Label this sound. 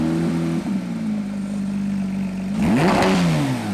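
car exhaust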